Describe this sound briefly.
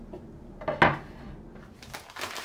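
Kitchen handling noises: a run of irregular knocks, clatters and rubbing as a wooden chopping board and spice jars and plastic containers are taken out and set down.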